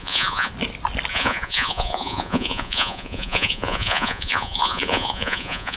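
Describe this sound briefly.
Close-miked chewing of moist dark chocolate cake with chocolate sauce: mouth sounds with many small, irregular clicks running on throughout.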